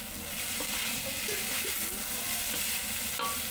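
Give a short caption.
Food sizzling in a hot, blackened wok while a metal spatula stirs and scrapes through it. Sharp clinks of the spatula striking the pan come every so often over the steady hiss.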